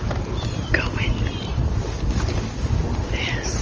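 Thin plastic trash bags rustling and crinkling as a hand rummages through them, over a steady low background rumble.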